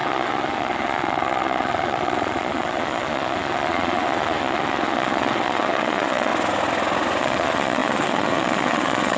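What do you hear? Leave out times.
V-22 Osprey tiltrotor coming in to land, its proprotors and engines making a loud, steady roar. The roar grows gradually louder as the aircraft descends.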